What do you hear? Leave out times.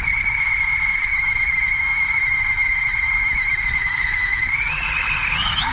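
Motor of a 1/10-scale Redcat RC monster truck whining as it drives.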